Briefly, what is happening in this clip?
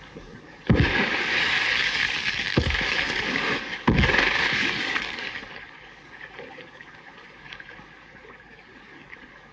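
Heavy splashing of a person thrashing in lake water.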